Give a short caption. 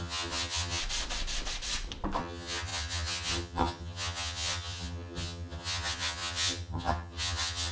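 Small ink-applicator sponge rubbed in repeated strokes over embossed cardstock: a dry scrubbing hiss, broken by short pauses between strokes.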